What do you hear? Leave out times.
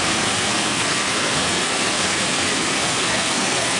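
Steady rush of the Upper Vernal Fall waterfall on the Merced River, pouring over granite: a loud, even hiss that does not let up.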